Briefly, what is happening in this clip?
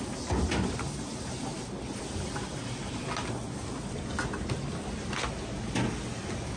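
Irregular knocks and clacks of kitchen work in an udon kitchen, objects being set down and handled, over a steady background hum.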